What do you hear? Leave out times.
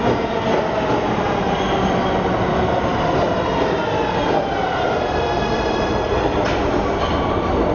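Kawasaki R211A subway train pulling into a station and braking: loud steady wheel and rail noise with the motors' layered whine gliding downward as it slows.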